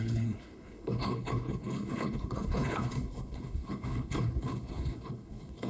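Handling noise as an astronomy camera is fitted and turned against a telescope's filter wheel: irregular rubbing and scraping of metal parts, with light clicks, as it is worked toward its seated position.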